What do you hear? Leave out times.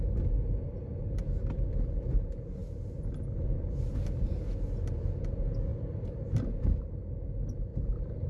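Steady low rumble of a car driving along a city street, heard from inside the cabin, with a faint steady hum and a few brief knocks.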